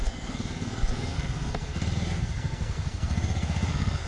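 Motorcycle engine running at low revs with a steady pulsing beat as the bike creeps slowly along, the note growing stronger after a couple of seconds. Two heavy thumps stand out within the first second or so.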